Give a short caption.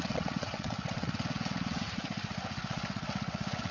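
Walk-behind concrete power trowel's small gasoline engine running steadily at working speed as its rotating blades finish a freshly poured concrete slab.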